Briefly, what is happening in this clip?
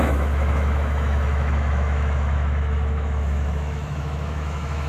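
Heavy diesel engine of a tracked excavator running steadily, with several bursts of crunching, pouring gravel as the bucket digs into a gravel pile and dumps into a steel dump-truck bed.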